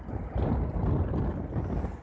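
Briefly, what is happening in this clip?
Wind buffeting the microphone in uneven gusts over the low rumble of a moving vehicle's engine and tyres at road speed, heard from inside the vehicle.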